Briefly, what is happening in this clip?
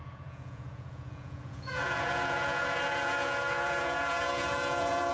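Freight train's diesel locomotive horn blowing for a road crossing.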